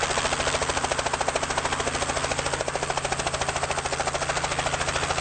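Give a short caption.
Robinson R44 Clipper II helicopter running close by: engine and rotor.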